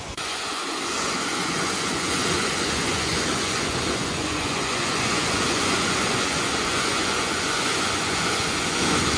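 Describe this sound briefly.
Sea surf breaking and washing over coastal rocks.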